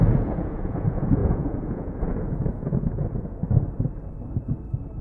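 A deep rumble like distant thunder, loudest at the start and slowly fading, with crackles running through it.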